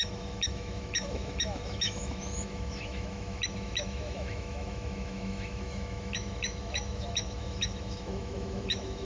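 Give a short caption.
Blacksmith lapwing calling.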